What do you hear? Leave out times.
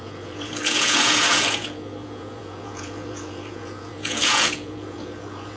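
Sewing machine stitching a seam through fabric panels backed with stay.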